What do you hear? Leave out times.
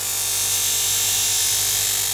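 DeWalt bench grinder running steadily with a cardboard wheel fitted.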